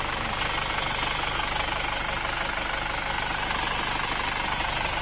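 Isuzu Panther's four-cylinder diesel engine idling steadily at working temperature, with the even, rapid clatter of a diesel at idle.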